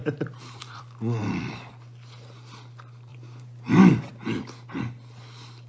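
A man chewing a mouthful of pizza crust close to the microphone, with a short voiced hum about a second in and a louder one at about four seconds, over a steady low hum.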